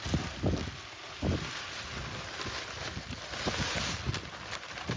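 Dry concrete mix pouring from a 60 lb sack into a cement mixer drum, a steady hiss that swells about three and a half seconds in. Wind buffets the microphone throughout.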